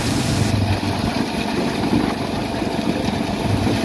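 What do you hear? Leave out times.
Concrete pump truck running steadily while pumping ready-mix concrete through its boom hose.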